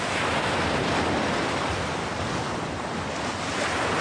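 Rushing wind and sea noise, with no clear tone or rhythm, swelling slightly twice.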